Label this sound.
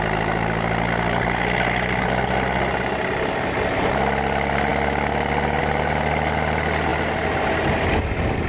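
tractor engine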